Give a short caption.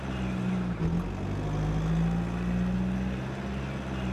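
Heavy vehicle engine sound running steadily, its low hum swelling and dipping briefly a few times.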